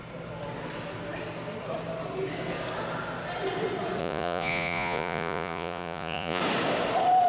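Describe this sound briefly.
Badminton doubles rally in a large hall: repeated sharp racket strikes on the shuttlecock, with a few short shoe squeaks on the court floor, over a steady low hum and background voices.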